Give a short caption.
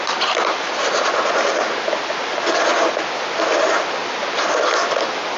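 Rubber eyeguard being worked onto the eyepiece of an AN/PVS-4 night vision scope.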